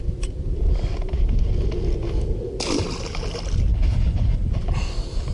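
Wind buffeting the microphone in a low rumble, with a splash about two and a half seconds in as a caught bass is dropped back into the water.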